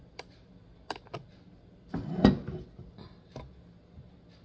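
Handling noise from a camera being moved and repositioned: scattered light clicks and taps, with one louder bump about two and a half seconds in.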